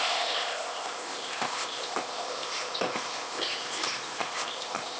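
Hands working balls of dough on a floured wooden board, with a few soft taps, the clearest about two and a half and three and a half seconds in. Behind them are a faint steady hum and a few faint bird chirps.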